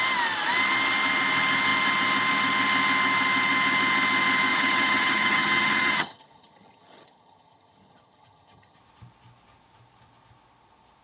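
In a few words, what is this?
power drill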